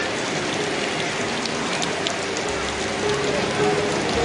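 Steady rushing and splashing of river water, with faint voices murmuring in the background.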